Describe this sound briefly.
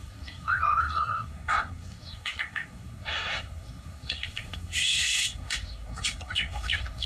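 Pet budgerigar chattering.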